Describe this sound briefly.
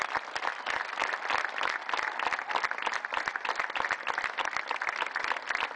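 Stadium crowd applauding: a dense, steady clapping of many hands.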